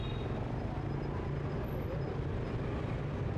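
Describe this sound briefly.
Hot oil sizzling and bubbling steadily as shrimp-topped bánh mì pieces deep-fry in a steel pot, under a steady low rumble of street traffic.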